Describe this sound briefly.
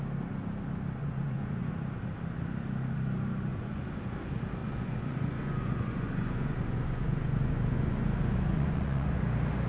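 Steady engine hum and road noise of a vehicle driving slowly in city street traffic.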